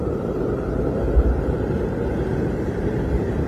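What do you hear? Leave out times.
Blizzard wind blasting against a phone microphone: a loud, steady deep rumble, with a faint whistling howl that slowly rises and falls.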